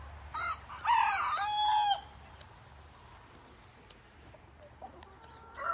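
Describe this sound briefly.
A chicken gives two loud calls.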